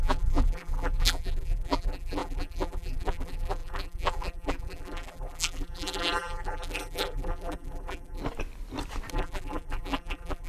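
Close-up eating sounds of a person chewing and biting a mouthful of chicken gizzard curry and rice, with many quick wet mouth clicks and a brief rushing sound of breath or slurping about six seconds in.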